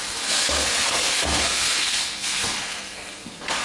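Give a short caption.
Clear plastic shrink-wrap crinkling and crackling as it is torn and peeled off a cardboard box by hand, in irregular rustling bursts.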